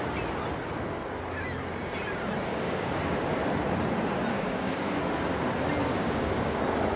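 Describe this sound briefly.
Steady rushing of wind and choppy waves, with a few faint short high chirps.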